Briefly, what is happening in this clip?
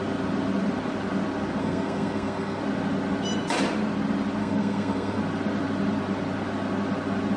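SHR IPL hair-removal machine running with a steady hum.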